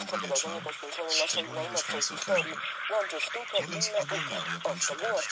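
Speech only: a person talking continuously, as on a radio news broadcast.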